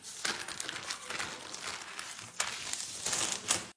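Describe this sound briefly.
Baking paper and thin disposable plastic gloves crinkling and rustling unevenly as hands fold and press a sheet of dough.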